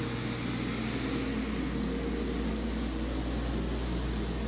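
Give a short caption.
A 2000 Detroit Diesel Series 60 12.7-litre inline-six diesel engine (DDEC IV, 430 hp) idling steadily on a test stand, with an even, low drone and no revving.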